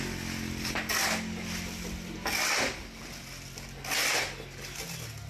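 Shovel scraping and turning wet concrete mix on a cement pad during hand mixing: four strokes about a second and a half apart.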